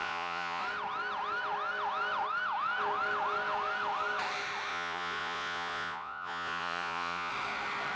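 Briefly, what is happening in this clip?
Several fire engine and rescue truck sirens sound at once, their fast rising-and-falling wails overlapping. A few slower falling glides and steady tones run beneath them.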